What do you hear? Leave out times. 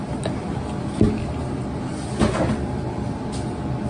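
Handling of a plastic blender cup and a ceramic mug on a countertop: a short pour of thick smoothie into the mug.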